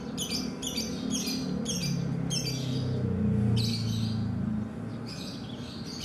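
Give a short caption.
Small birds chirping in quick clusters of short, high chirps over a steady outdoor background.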